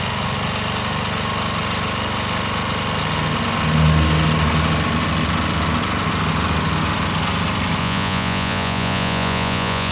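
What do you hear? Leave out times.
Robin 6 hp engine on a walk-behind tiller with a plow attachment, running steadily and growing louder as the machine comes closer.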